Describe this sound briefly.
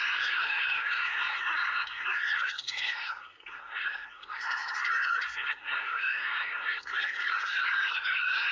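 A large flock of birds calling, many overlapping calls at once, with a few short lulls.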